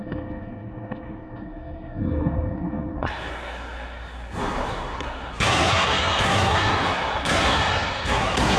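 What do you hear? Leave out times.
Jumping at a basketball hoop: a hand catching the rim and feet landing on a hardwood gym floor, heard as several separate thuds and knocks spread through the clip.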